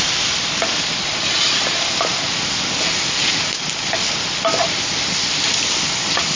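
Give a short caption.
Diced apples sizzling in a black iron frying pan over a campfire, a steady hiss, while a wooden spatula stirs them with scattered taps and scrapes against the pan.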